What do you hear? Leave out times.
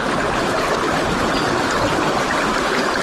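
Creek water running, a faint steady rush.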